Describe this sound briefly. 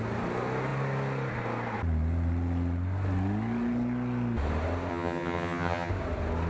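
A lifted off-road 4x4 on mud tyres, its engine revving up and falling back again and again as it works through a deep muddy rut.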